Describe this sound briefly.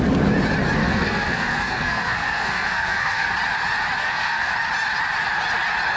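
A huge flock of snow geese calling on the water in a dense, continuous chorus of honks.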